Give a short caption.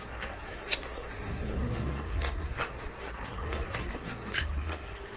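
Close-miked eating sounds: chewing with many short, soft mouth clicks and smacks.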